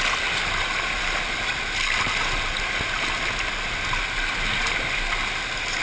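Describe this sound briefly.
Fast, flood-swollen river water rushing and churning around a kayak, with a few short paddle splashes.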